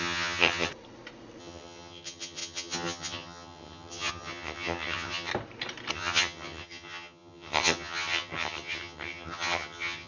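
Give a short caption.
A steady hiss over the pot for the first two-thirds.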